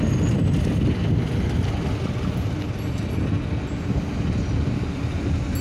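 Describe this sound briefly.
Steady road-traffic noise from slow, jammed city traffic (cars and buses), with a low, uneven rumble of wind on the microphone of a camera carried on a moving bicycle.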